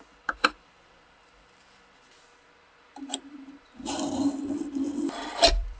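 Steel vernier caliper clicking twice about half a second in, then its jaw scraping along the steel axe head for about a second and a half as a marking line is scribed on the blade, ending in a sharp knock, with another knock near the end.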